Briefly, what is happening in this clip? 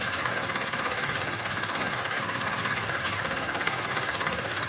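Cine film projector running.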